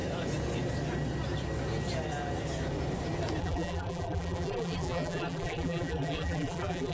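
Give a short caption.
Inside a moving coach: a steady low drone of the engine and road noise, with passengers talking indistinctly over it.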